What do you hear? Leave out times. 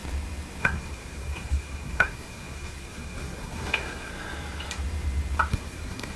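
About eight short, sharp clicks and taps at irregular intervals, some with a brief glassy ring: raw eggs cracked against a pint glass and the glass knocked on a laminate countertop.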